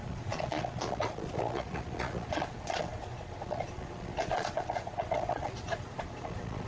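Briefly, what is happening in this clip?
Handling noises: irregular clicks, taps and rustles as a power cord, its plastic plug and a sewing-machine foot controller are moved about on a wooden desk. Some of the clicks come in short clusters.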